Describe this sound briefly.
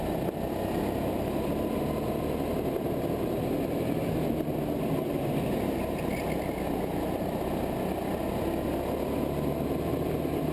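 Go-kart engine running under the driver, its pitch rising and falling as the kart speeds up and slows through the corners of an indoor track.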